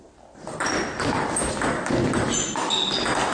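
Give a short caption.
Table tennis rally: the ball clicking off the bats and the table in a quick, uneven series.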